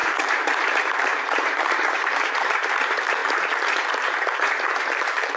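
Audience applause: many hands clapping steadily, dying down near the end.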